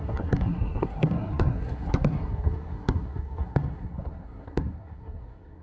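Aerial fireworks shells bursting in a rapid series of sharp bangs over a steady low rumble. The bangs come thick in the first half, then thin out and grow fainter over the last few seconds.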